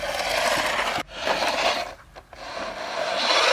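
Battery remote-control toy car driving over dirt and grit: its small electric motor whines and changes pitch as the wheels scrape and rasp over the ground. The sound cuts off abruptly about a second in and drops away again briefly in the middle.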